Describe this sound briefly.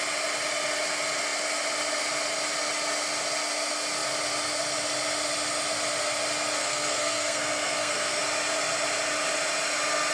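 CNC router spindle running steadily with a small carving bit, milling a quilted relief pattern into a wooden board: a continuous whine over the hiss of cutting.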